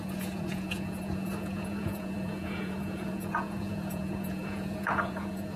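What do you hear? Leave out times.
Hands rolling thin yufka pastry sheets into a börek roll on a stone countertop: faint handling sounds.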